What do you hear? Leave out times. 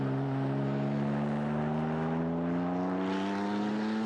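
Twin-turbo flat-six of a tuned Porsche 997 GT2 pulling hard on track.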